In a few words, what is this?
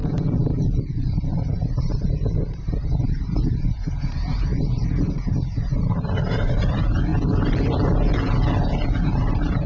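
crane engine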